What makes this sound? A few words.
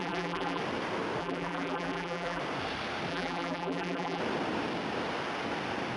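sea waves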